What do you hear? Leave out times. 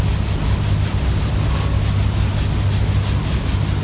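Fingers scratching a domestic cat's chin fur close to the microphone, a quick, even rustling, over a steady low rumble of the cat purring.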